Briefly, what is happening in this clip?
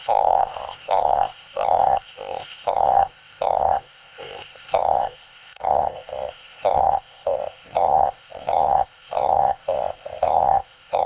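Male blunt-headed burrowing frog (Glyphoglossus molossus) giving its mating call, a short low croak repeated over and over in a steady, even series.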